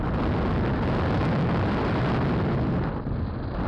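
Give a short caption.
Onboard sound of an RC plane's brushless motor and propeller.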